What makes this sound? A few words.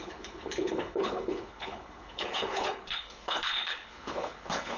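hammer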